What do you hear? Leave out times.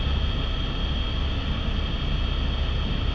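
Cabin sound of an Airbus AS350/H125 Écureuil helicopter in cruise: a steady, loud high-pitched whine over a low rotor drone.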